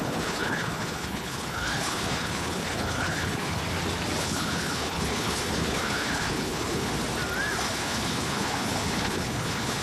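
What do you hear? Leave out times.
Wooden canal taxi boat passing close by: its engine running and the water it churns washing along the canal.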